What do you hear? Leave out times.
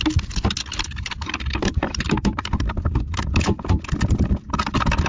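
Hand tools and metal parts being worked on.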